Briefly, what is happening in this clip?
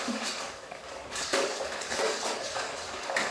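Two American Staffordshire terriers eating from stainless-steel bowls on a metal stand, with a continuous run of irregular clinks and rattles as their muzzles knock the metal bowls.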